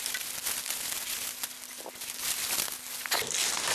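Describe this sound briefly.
Cherry-tree leaves, twigs and bird netting rustling and crackling in quick, irregular bursts as a person works inside the tree, pulling the net together by hand. A few short bird chirps sound in the background.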